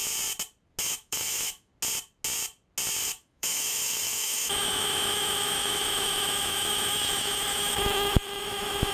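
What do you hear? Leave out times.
Continuous high-voltage sparking of two surface-discharge turbine igniter plugs driven by 12-volt continuous-spark ignition modules.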